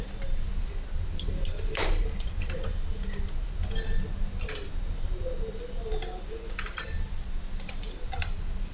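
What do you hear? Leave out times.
Computer mouse clicks and keyboard keystrokes, coming at irregular intervals as separate sharp clicks over a low steady hum.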